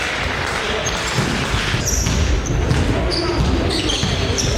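Basketball game play: the ball thudding on a wooden gym floor, with players' footsteps and several short, high squeaks of sneakers on the floor.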